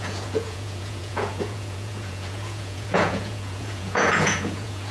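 Kitchen items being handled: a few light knocks, then a sharper knock a little past two and a half seconds in and a short clatter about a second later, like a cupboard or a spice jar being handled, over a steady low electrical hum.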